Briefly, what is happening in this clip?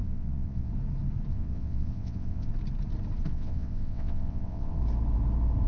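Road and engine noise heard inside a moving car's cabin, a steady low rumble as it drives off the motorway and along the service-area slip road.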